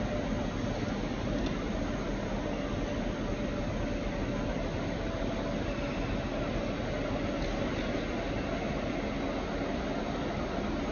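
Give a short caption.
Railway station hall ambience.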